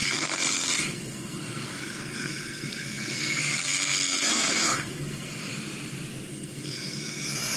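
A sleeping man snoring through his nose: two loud snores about four seconds apart, the second longer and building before it stops sharply, with a fainter snore starting near the end.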